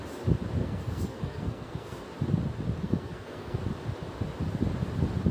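Low, uneven rumble of moving air buffeting the microphone. There are faint squeaks of a marker writing on a whiteboard a few times in the first half.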